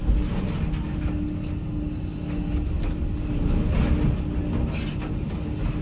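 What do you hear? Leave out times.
Hyundai HX220AL excavator's diesel engine and hydraulics working hard, heard from inside the cab.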